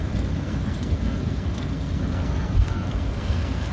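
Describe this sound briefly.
Steady low rumble of outdoor ambience, mostly wind buffeting the microphone.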